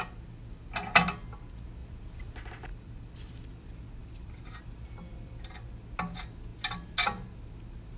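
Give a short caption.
Riders of a triple beam balance being slid by hand and clicked into the notches of its beams.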